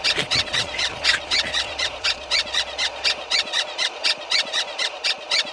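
Rapid, evenly repeated high squeaks, about four or five a second, over a low steady hum that stops a little past halfway.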